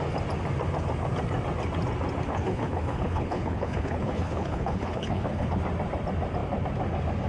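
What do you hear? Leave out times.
Heavy diesel engines of earthmoving machinery running steadily.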